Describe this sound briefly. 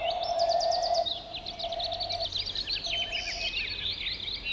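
Many small birds chirping densely, a constant chorus of rapid high chirps.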